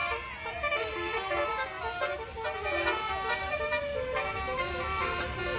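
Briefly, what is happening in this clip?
Basuri multi-tone telolet air horn playing a tune: quick stepping notes, loud and nearly continuous.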